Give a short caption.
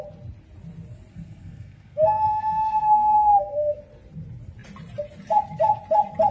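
Black clay animal-shaped whistling vessel of the Peruvian pre-Columbian kind. A whistle ends on a lower note.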